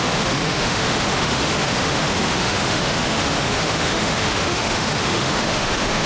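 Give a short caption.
Mountain creek cascading over boulders in a run of small falls: a steady, even rush of water.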